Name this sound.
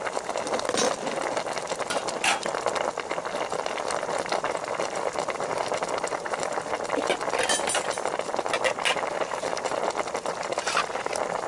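boiling soup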